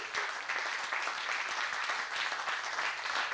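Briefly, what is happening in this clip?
Theatre audience applauding: a dense, steady mass of handclaps.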